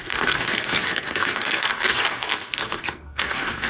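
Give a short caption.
Plastic snack bag of toasted corn nuts crinkling and crackling as it is handled and opened.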